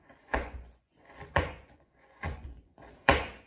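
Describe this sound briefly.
Kitchen knife chopping a Toblerone chocolate bar into small pieces on a wooden cutting board.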